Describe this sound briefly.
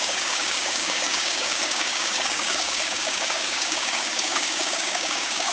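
Shallow river water trickling and running steadily over rocks.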